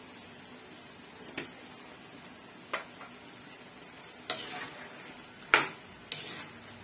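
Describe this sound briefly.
Metal ladle knocking and scraping against an aluminium wok while a thick chicken and potato stew is seasoned and stirred: about nine sharp clinks spread through.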